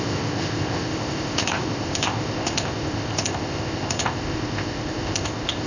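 Computer mouse button clicking six times at uneven intervals of about half a second to a second, each click a quick press-and-release pair, as letters are picked on an on-screen keyboard. A faint steady hum lies underneath.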